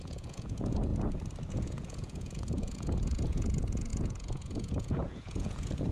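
Strong wind buffeting the microphone, a loud low rumble that swells and dips in gusts, over choppy sea water washing around a small boat.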